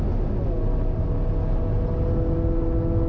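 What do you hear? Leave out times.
A 1.6-litre Mazda Miata's four-cylinder engine accelerating, heard from inside the cabin.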